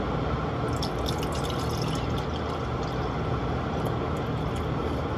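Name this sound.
kitchen utensils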